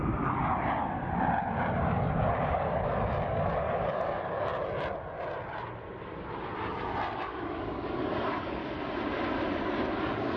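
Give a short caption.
Jet roar of the Blue Angels' F/A-18 Hornets flying past in formation.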